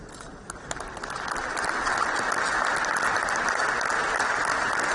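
A large theatre audience applauding. The clapping swells over the first couple of seconds into a dense, steady ovation.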